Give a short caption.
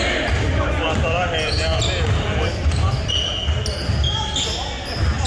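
Echoing gym ambience: indistinct voices of players and onlookers, with a basketball bouncing on the hardwood court and brief high-pitched sneaker squeaks.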